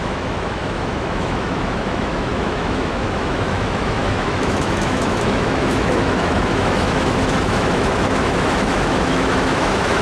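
Chicago 'L' rapid transit train arriving at an elevated platform, its wheels running on the rails in a steady rumble that grows louder as the cars draw close and pass.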